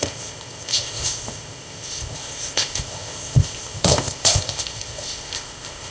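Puppies' paws and claws tapping and scuffling on a wooden floor and rug as they play, an irregular scatter of soft knocks. A few louder knocks come about three and a half to four and a half seconds in.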